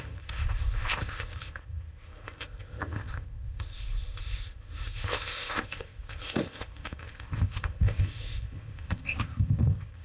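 Plastic and paper rustling and crinkling as a comic book is handled and slipped into its bag and board, broken by scattered light clicks and knocks, the sharpest a cluster about nine and a half seconds in. A steady low hum runs underneath.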